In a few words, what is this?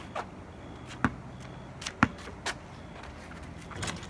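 basketball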